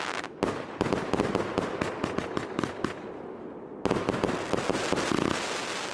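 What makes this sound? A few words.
firework cake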